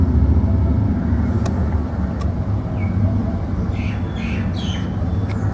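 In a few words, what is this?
kitten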